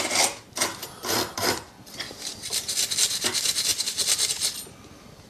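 Hand wire brush scrubbing the backs of small steel brake-pad shims from a caliper carrier to clear rust and brake dust: a few scratchy strokes, then quick, even back-and-forth strokes that stop about four and a half seconds in, followed by a single click.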